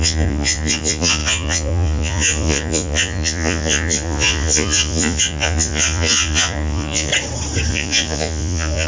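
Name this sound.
spoon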